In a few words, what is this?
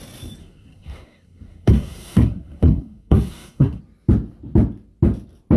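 carpet tool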